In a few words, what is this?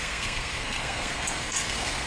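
computer mouse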